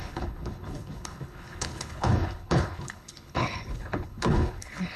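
Plastic retaining clips of a truck's door trim panel snapping loose as a pry tool levers the panel away from the door: several sharp snaps, with faint scraping and knocking between them.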